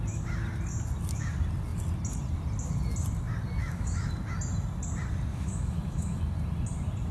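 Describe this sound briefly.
Birds calling in the background.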